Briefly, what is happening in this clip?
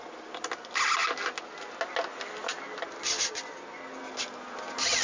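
Scattered clicks, knocks and clatter of tools, screws and wooden parts being handled on a workbench.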